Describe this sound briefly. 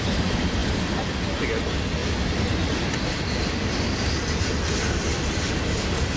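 Freight train of covered hopper cars rolling past, a steady loud rumble of steel wheels on the rails.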